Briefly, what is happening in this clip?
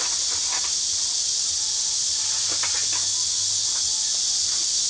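Plastic cassette tape cases clicking and clacking as they are handled and slotted onto a shelf: a few scattered sharp clicks.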